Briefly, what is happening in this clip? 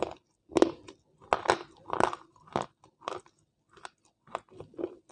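Close-miked chewing and crunching of food.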